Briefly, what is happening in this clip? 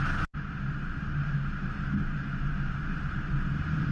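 1968 Pontiac LeMans engine running as the car cruises, heard over its hood along with steady wind and road noise.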